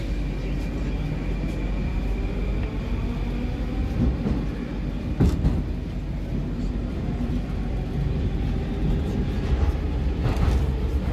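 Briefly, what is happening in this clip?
Moskva-2019 metro train accelerating away from a station into the tunnel, heard from inside the car. Its traction motor whine rises in pitch over the wheel-on-rail rumble, with a few sharp clacks from the rails.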